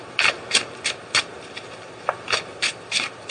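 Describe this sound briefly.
A tarot deck being shuffled by hand.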